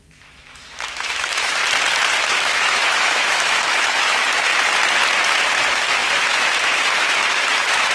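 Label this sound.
applause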